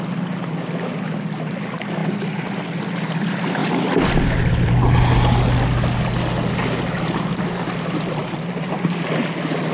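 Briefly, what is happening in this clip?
Small sea waves washing and splashing against shore rocks.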